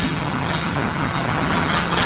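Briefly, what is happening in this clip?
Street traffic ambience with a heavy low rumble of passing vehicles.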